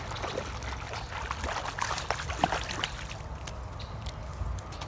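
Creek water running and trickling, with a flurry of short splashes and clicks in the first three seconds as a hooked trout is fought and brought in on a spinning rod.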